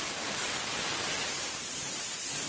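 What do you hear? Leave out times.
Compressed-air blow gun hissing steadily as it blows sanding dust off a carved wooden sign.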